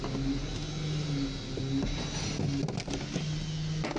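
Sharp plastic clicks and knocks as a tool pries at a Toyota RAV4's lower dashboard trim panel: a quick cluster about two and a half seconds in and one more just after four seconds. A steady low hum runs underneath.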